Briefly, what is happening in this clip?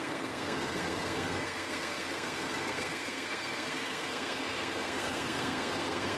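Three GE diesel-electric freight locomotives (a C40-8W, a C40-9 and a C44-9W) passing close by, their 16-cylinder engines running and steel wheels rolling on the rails.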